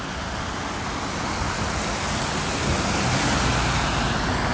Soundscapes > Urban
City bus engine and passenger transport vehicle. Low-frequency diesel engine rumble with intermittent acceleration. Air-brake hiss during stopping, subtle vibrations from the chassis, tire noise rolling over asphalt. Occasional mechanical rattling and distant urban ambience such as traffic and wind. Recorded on iPhone 15 in Tampere. Recorded on iPhone 15 outdoors at a city bus stop on a busy urban street, close to the curb as the bus arrived, idled, and departed. Used for study project purposes.
vehicle, bus, transportation